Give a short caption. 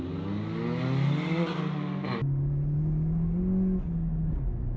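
Honda Civic Si's turbocharged 1.5-litre four-cylinder, running a 27Won W2 turbo, pulling hard on track, heard from inside the cabin. The engine note climbs slowly and falls away several times.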